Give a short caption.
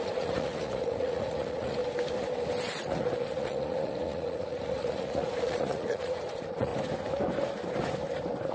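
Onewheel's electric hub motor whining steadily while riding on a dirt trail, over tyre and trail noise.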